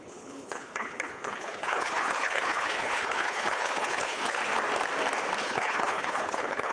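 Audience applauding: a few scattered claps over crowd murmur, building about one and a half seconds in to full, steady applause.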